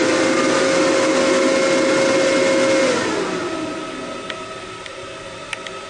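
Internal motor of a Leica HistoCore Pearl tissue processor running during its power-on self-test. It comes up at once to a steady whine, holds for about three and a half seconds, then winds down. A few light clicks follow near the end.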